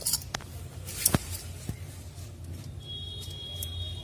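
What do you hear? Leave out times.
Small sharp clicks and scrapes as a plastic inlet-hose tap adapter and its metal screws are handled and adjusted.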